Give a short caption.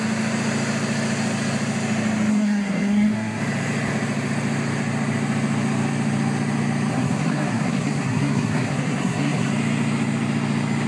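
Steady drone of road travel at speed: engine and tire noise with wind rush, heard from beside a lifted Duramax diesel pickup rolling on 40-inch mud-terrain tires. The drone holds even.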